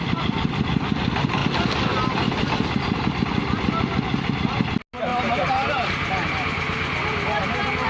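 Single-cylinder diesel engine of a công nông farm vehicle running steadily with a fast, even beat. After a sudden break about four and a half seconds in, a steadier engine hum goes on under voices.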